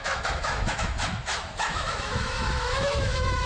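Small FPV quadcopter's brushless motors spinning up. A quick run of sharp clicks comes first; from about one and a half seconds in, a steady whine of several tones takes over as the quad lifts off.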